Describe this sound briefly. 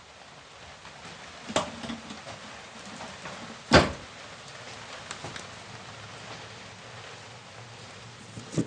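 Scattered knocks and clicks of a small DC motor and hand tools being picked up and set down on a hard tabletop, about six in all.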